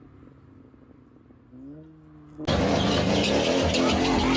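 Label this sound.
car engine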